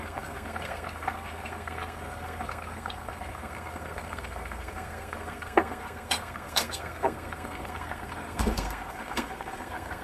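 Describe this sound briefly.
Kimchi jjigae bubbling at a steady boil in a stainless steel pot.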